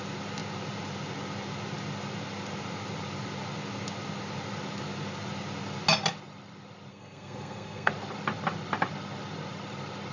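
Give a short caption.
Metal frying pan knocking and clinking against a ceramic bowl as cooked minced pork is scraped out of it.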